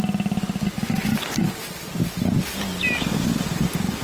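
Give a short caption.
A pair of leopards growling while mating.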